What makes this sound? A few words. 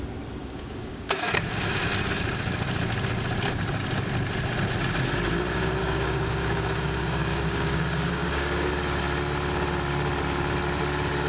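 outboard motor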